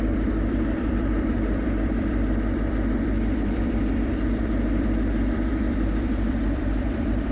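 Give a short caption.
Class 43 HST power car's MTU V16 diesel engine idling steadily while the train stands at the platform.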